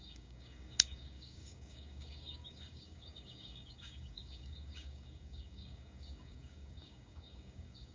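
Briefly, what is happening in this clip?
Victorinox Ranger Swiss Army knife tools snapping shut.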